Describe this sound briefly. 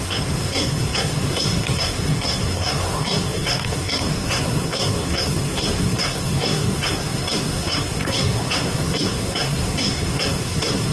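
J&A Jump 8-inch fusee drop-dial wall regulator of about 1850, its half-deadbeat escapement ticking steadily and evenly.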